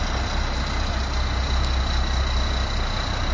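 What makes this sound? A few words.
truck engine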